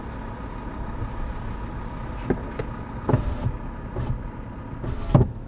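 Stationary car's low, steady idle hum heard from inside the cabin, with a few short sharp clicks or knocks, the loudest about five seconds in.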